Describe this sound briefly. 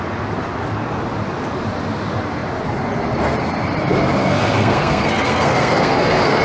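City street traffic: vehicles passing along the avenue with a low engine hum.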